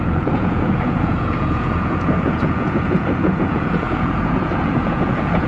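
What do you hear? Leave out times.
Small tracked crawler carrier's engine running steadily while it drives, its tracks clattering continuously, with a faint steady whine above.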